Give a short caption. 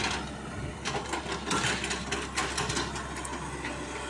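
Diesel engine of an E120B tracked hydraulic excavator running steadily while it digs.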